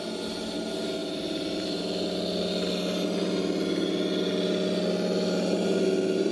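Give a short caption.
Simulated engine sound from an RC sound system, played through the speaker of a Tamiya Unimog 425 RC truck as it drives.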